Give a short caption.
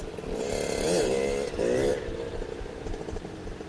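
Small dirt bike engine running with a steady drone, revved up and back down in short blips.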